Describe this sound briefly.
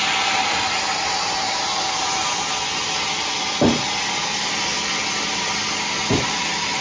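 Large sawmill band saw running steadily with a continuous whirring hiss. Two short dull knocks come from the heavy teak timber being moved.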